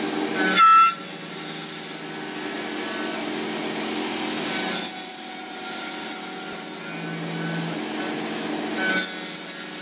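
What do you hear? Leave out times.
Milling machine's end mill cutting a metal workpiece in repeated passes.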